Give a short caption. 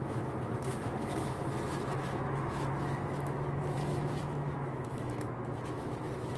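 Large leaves and tape rustling and crinkling as they are handled.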